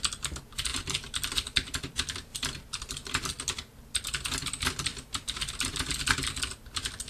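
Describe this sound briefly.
Typing on a computer keyboard: a fast, steady run of key clicks with a couple of brief pauses.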